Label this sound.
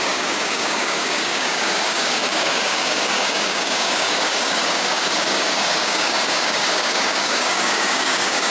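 stream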